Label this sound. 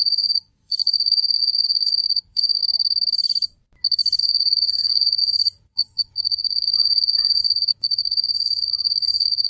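cricket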